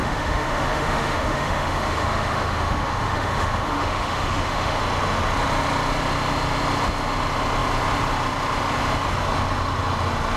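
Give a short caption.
Honda CBR500R's parallel-twin engine running under way at city speed, heard through a tank-mounted camera.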